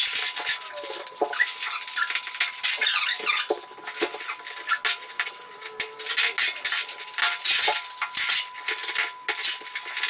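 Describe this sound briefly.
Plastic wrapping on a tightly rolled plush carpet crinkling and tearing as it is pulled open by hand, in an irregular run of sharp crackles and rustles.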